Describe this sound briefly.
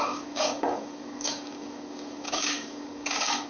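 Kitchen knife slicing raw cabbage held in the hand into fine shreds.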